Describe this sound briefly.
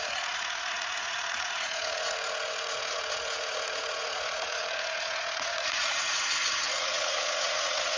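Canon 514XL-S Super 8 movie camera running.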